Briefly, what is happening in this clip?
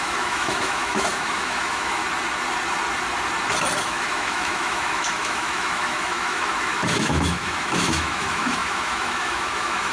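Clanks and thuds of a wheeled, metal-framed gas pressure washer being manoeuvred and set down on a van's bare metal cargo floor.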